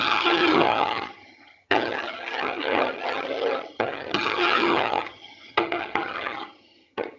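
Metal spoon stirring thick carrot and semolina halwa in a steel pot over high heat, the roasting (bhunai) stage. It gives a wet, scraping churn in about five strokes, each starting sharply and fading.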